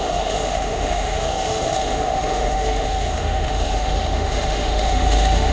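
Electric A/C vacuum pump running with a steady hum and a constant whine, growing a little louder in the second half.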